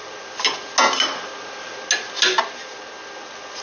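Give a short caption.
A wrench clinking on the metal injector fuel-line nuts of a diesel tractor engine as they are cracked loose to bleed air from the fuel system.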